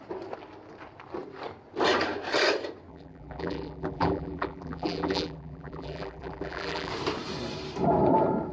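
Manual sheet-metal brake bending a 24-gauge steel drip edge: an irregular run of clanks, rattles and scrapes as the clamp handle is thrown and the thin sheet is shifted and folded, loudest about two seconds in.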